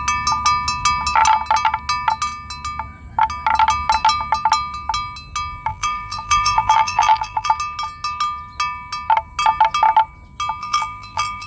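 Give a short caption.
Bells jingling and clanking in irregular clusters over a steady ringing at two close pitches.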